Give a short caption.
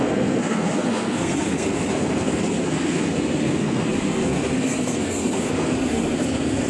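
London Underground train running into the platform past the listener.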